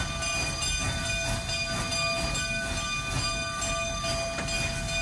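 Cab of Rio Grande K-36 No. 484, a narrow-gauge 2-8-2 steam locomotive, under way: a loud steady rumble and rattle with regularly repeating exhaust beats, over a steady high whine.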